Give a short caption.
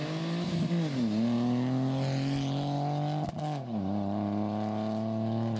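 Dacia Sandero rally car under hard acceleration.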